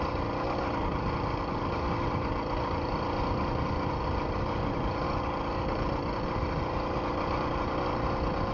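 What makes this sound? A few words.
motorcycle engine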